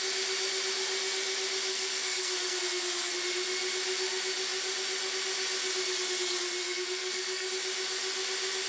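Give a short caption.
Vacuum motor of a carpet and upholstery extraction machine running with a steady whine, as its hand tool sucks water out of sofa fabric. The pitch dips briefly a few times.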